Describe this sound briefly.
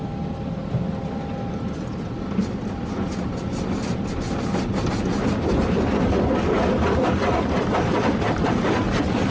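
Automatic tunnel car wash equipment heard from inside the car.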